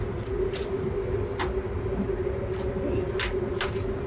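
A steady machine hum at one pitch over a low rumble, with a few sharp clicks and knocks as the fold-out side table in the airliner cockpit is pulled out and handled.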